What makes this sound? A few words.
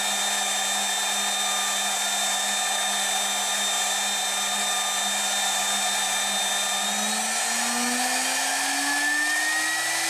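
spindle motor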